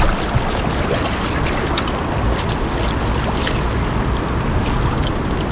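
Water lapping and sloshing against a kayak's hull as it moves through choppy water, with small scattered splashes.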